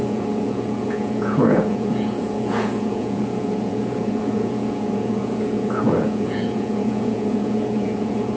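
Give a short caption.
A steady low electrical hum, with a few faint, brief soft knocks and rustles as hands press and crimp pie dough in a pan on a wooden table.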